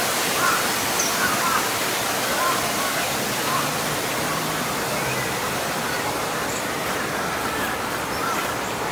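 Outdoor ambience: a steady hiss with faint, short bird calls scattered through it.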